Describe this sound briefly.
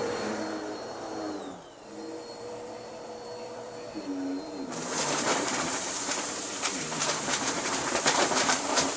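Bagless upright vacuum cleaner running.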